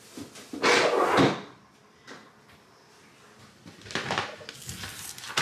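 A refrigerator drawer slides with one loud sliding rush about a second in. A few short knocks and clatters follow near the end as things are handled.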